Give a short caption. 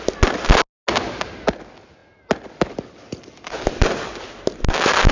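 Aerial fireworks going off: many sharp bangs in quick succession, with crackling in between.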